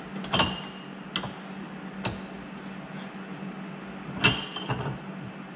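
Sharp clicks and knocks of hard parts, about half a dozen and unevenly spaced, the loudest about four seconds in. They come from an outboard lower unit and its water pump housing being handled and worked together while the drive shaft is turned.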